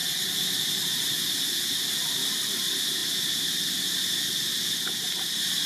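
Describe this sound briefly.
Insect chorus in dry woodland.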